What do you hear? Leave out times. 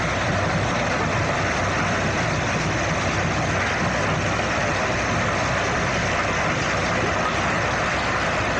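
Rock crushing and screening plant running: crusher, vibrating screen and belt conveyors processing stone, a loud, steady, unbroken mechanical din.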